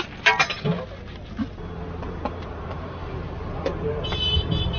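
Aluminium foil crinkling as a packet is pulled open, over steady roadside traffic noise; about two-thirds through, a vehicle horn gives a short, high toot of about half a second.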